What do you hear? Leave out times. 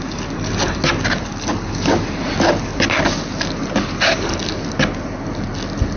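Wooden chopsticks stirring and lifting soaked instant ramyeon noodles in a disposable cup bowl: short, irregular scrapes and taps against the cup with soft wet noodle sounds.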